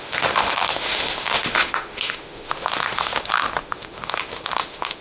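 Plastic Ziploc zipper bags filled with soft koji paste crinkling as they are handled and pressed. The crackles come in a quick, irregular run, with short pauses between clusters.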